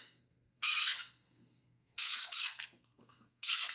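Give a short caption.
Green-cheeked conure chicks giving harsh, hissy begging calls, one after another with short gaps, clamouring to be fed. The uploader takes such greedy begging as a sign of healthy chicks.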